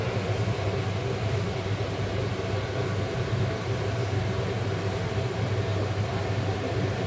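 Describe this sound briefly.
Electric drive motor of a remote-controlled shell display prop running steadily with a low hum as it lifts the shell's upper half open.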